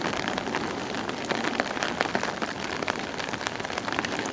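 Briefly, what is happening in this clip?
Light rain falling in a forest, heard faintly as a steady hiss full of many small, irregular drop ticks.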